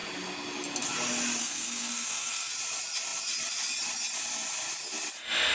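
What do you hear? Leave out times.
Gas blowtorch flame hissing steadily as it heats a small can crucible of scrap aluminium to melt it.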